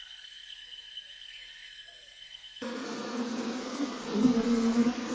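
Honeybees buzzing as a crowded mass on the comb: a loud, dense, steady hum that starts about three seconds in and cuts off shortly before the end. Before it come quieter steady high tones with small chirps.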